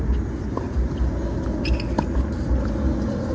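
Tennis ball being hit back and forth in a doubles rally: three sharp pops about a second and a half apart, over a steady low rumble.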